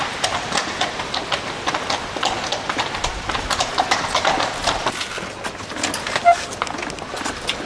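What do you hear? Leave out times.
Horses' hooves clip-clopping on pavement, an irregular clatter of hoof strikes from horses drawing a carriage.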